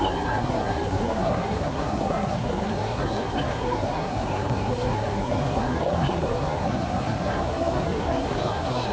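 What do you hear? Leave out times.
Scattered short calls of distant birds over a steady low outdoor rumble on an open river.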